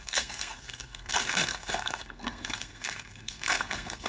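A 2019 Topps Heritage hobby pack wrapper being torn open and crinkled in the hands, making a run of irregular crackles.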